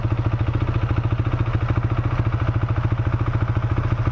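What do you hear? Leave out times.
Husqvarna motorcycle engine idling steadily, warming up just after a start.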